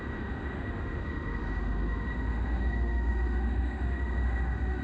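Steady machinery hum from an industrial plant, several fixed tones over a noisy drone, with a low rumble that grows stronger about two seconds in.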